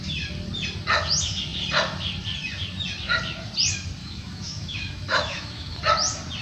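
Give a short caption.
Birds calling: about a dozen short chirps that each sweep steeply down in pitch, coming at irregular intervals, over a steady low rumble.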